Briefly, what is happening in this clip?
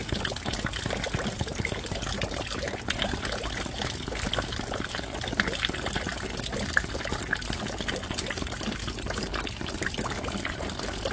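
Steady rain falling, with water trickling and pouring and many small drips.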